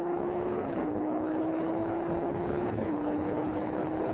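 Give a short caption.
Horvath Guzzi racing motorcycle's Moto Guzzi V-twin engine at full throttle on track.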